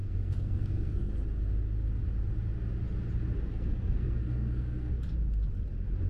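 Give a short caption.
Shuttle bus engine and road noise heard from inside the cabin while the bus drives along: a loud, steady low rumble.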